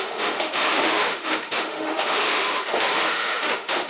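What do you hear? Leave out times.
Epson EcoTank ET-5850 inkjet printer starting up and printing a two-sided job. Feed rollers whir and the print head carriage sweeps back and forth in quick passes, with short regular dips between them.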